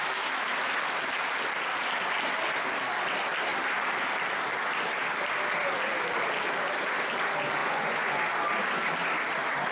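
Audience applauding, a steady, dense clapping that keeps up at an even level throughout.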